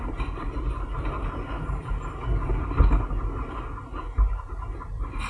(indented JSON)
{
  "title": "Van Buren Trail, South Haven, Michigan, USA - Van Buren Trail",
  "date": "2021-07-23 15:32:00",
  "description": "Contact mic recording of welded wire fence.",
  "latitude": "42.39",
  "longitude": "-86.28",
  "altitude": "192",
  "timezone": "America/Detroit"
}